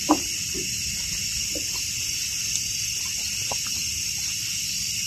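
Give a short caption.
Crickets chirping steadily in the background.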